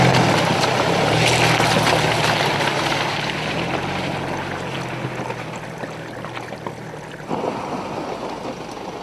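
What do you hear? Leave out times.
Mercedes-Benz GLK SUV driving through a shallow, rocky stream bed: low engine hum with water splashing and stones under the tyres.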